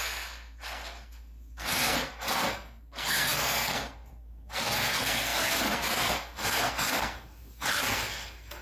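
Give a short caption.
Remote-control Megalodon monster truck's electric motor whirring in many short bursts of throttle, stopping and starting, with its tyres rolling on a hardwood floor.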